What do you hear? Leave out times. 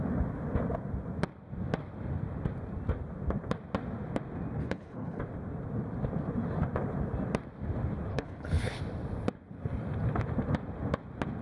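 Fireworks display: aerial shells bursting in a continuous barrage, many sharp bangs and cracks over a steady low rumble.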